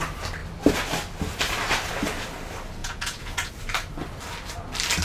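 Hands rummaging in a cardboard shipping box, with packaging rustling and a run of light knocks and clicks as a packet is pulled out.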